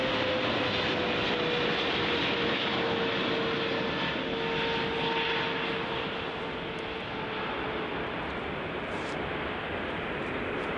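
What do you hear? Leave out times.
Boeing 777 jet engines running loud and steady as the airliner passes.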